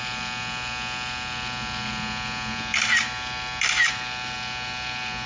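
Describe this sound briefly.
Permanent-makeup tattoo pen buzzing steadily as its needle works over an eyebrow to take out old grey tattoo pigment.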